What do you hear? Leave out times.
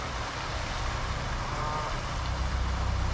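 Canada geese honking.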